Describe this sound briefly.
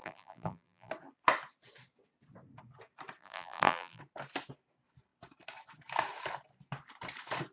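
Hands opening a 2016-17 Upper Deck SP Authentic hockey card box and pulling out and stacking its wrapped packs: irregular crinkling, tearing and rustling of card and wrappers, with a few soft handling thuds.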